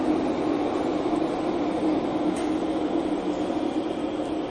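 Interior of a Thomson-East Coast Line CT251 metro train running between stations: a steady cabin rumble with a low, even hum.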